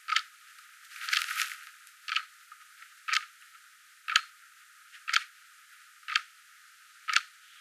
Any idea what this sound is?
Ticking Clock
tic-tac, tick-tock, clockwork, tac, wall-clock, clock, tick, ticking, ambience, time